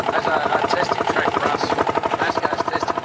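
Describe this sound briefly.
Rail section car (speeder) engine running steadily, its exhaust a rapid, even popping.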